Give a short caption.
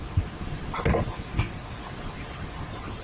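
Sharp clicks of a computer mouse.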